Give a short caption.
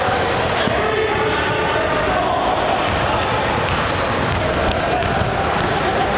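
Basketball game sounds echoing in a gym: a ball bouncing on the hardwood floor, short high sneaker squeaks and players' voices calling out.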